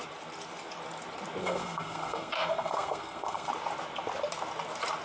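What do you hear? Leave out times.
Hands rubbing and pressing a raw whole chicken in a metal baking pan, with irregular knocks and clatter of the pan.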